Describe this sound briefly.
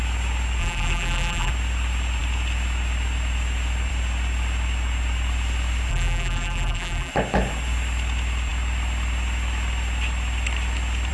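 Ground Zero Radioactive GZRW 30SPL 12-inch subwoofer playing loud, deep, steady bass, its cone pumping far in and out.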